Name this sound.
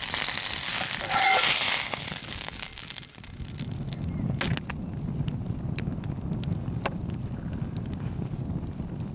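frying steak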